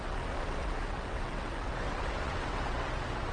Nussdorfer Schleuse - Nussdorfer Lock - Opening and closing of Nussdorfer Lock for MS Vienna
Recorded at Anton Schmid Promenade under Nussdorfer Schleusen Bridge with a Zoom H1 and dead kitten. ship pass by around 15:00.